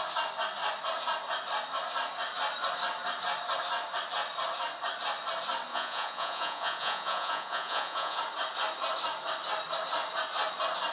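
Sound decoder in an Oxford Rail Dean Goods model steam locomotive (a GWR 0-6-0) playing steady rhythmic exhaust chuffs through its small onboard speaker as the locomotive runs.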